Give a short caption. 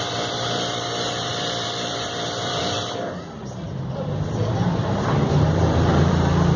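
Stihl RE 109 electric pressure washer running.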